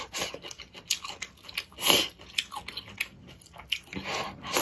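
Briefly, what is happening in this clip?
Close-miked eating of a bowl of rice-noodle soup with leafy greens.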